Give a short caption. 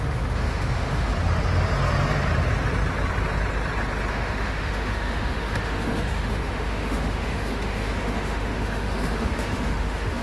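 Alexander Dennis Enviro400 MMC double-decker bus driving away on a wet road.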